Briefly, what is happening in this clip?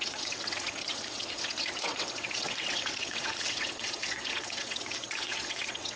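Hot oil sizzling and crackling steadily in a pan as panko-breaded mangrove snapper pieces fry.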